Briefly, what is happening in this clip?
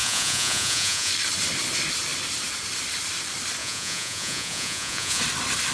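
Thick buffalo steak laid into a hot oiled pan, setting off a sudden loud sizzle that carries on steadily as the meat sears.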